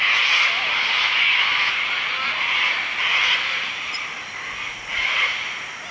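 A dense chorus of wild animal calls, a high hissing band of sound that swells and drops in stretches of about a second, with a few short wavering calls over it.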